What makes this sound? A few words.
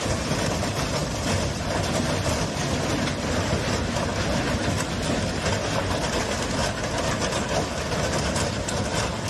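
freight train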